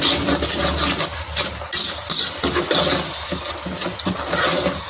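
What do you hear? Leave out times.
Tomato-and-onion curry gravy sizzling steadily in a metal pot as spice powder is added.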